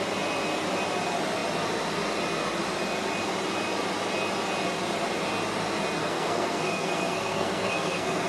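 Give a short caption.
Kirby G3 upright vacuum running with its buffing brush fitted, buffing dried floor wax on a laminate floor. A steady motor drone with a high whine.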